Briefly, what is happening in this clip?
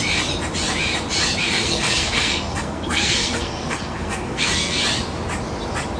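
A racket of birds calling: many short, harsh squawks, one on top of another, with hardly a pause.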